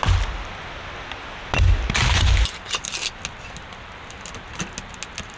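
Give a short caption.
Hatchet chopping firewood on a block.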